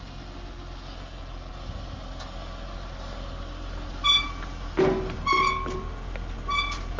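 A vehicle's reversing alarm beeping three times, about a second apart, over the steady hum of an idling engine, with two sharp knocks in between.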